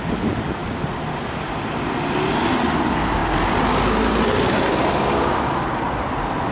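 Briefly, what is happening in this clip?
Scania 94D fire engine pulling out with its diesel engine running.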